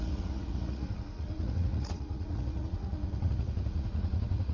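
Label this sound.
ATV engine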